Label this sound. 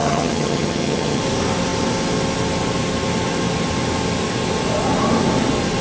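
machinery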